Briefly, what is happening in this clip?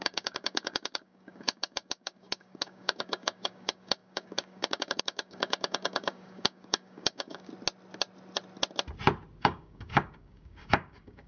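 A knife rapidly julienning carrots on a wooden cutting board, a fast run of chops in several bursts.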